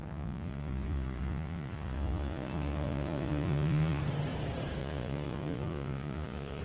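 A motor vehicle engine running with a steady low hum that swells louder about three to four seconds in, then settles back.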